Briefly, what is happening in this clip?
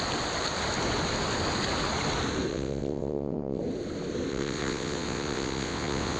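Loud, steady rush of water pouring over a dam, a continuous even hiss without a break.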